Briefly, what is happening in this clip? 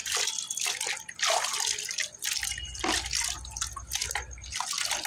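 Wet lumps of geru (red ochre clay) and sand squeezed and crumbled by hand in a bucket of muddy water, with irregular drips and splashes as water runs off the clay and the hands work under the surface.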